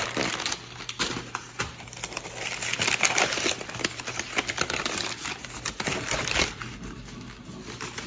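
Crumpled kraft packing paper and white wrapping paper crinkling and rustling as they are pulled out of a cardboard shipping box, in irregular crackly handfuls, loudest at the start and again around three seconds in.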